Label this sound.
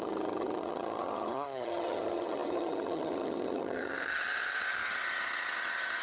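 chainsaw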